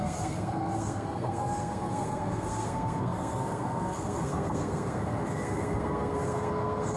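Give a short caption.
Docklands Light Railway train heard from inside the front car. Its electric traction motors whine.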